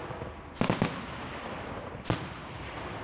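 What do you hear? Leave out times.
Aerial firework shells bursting in a display.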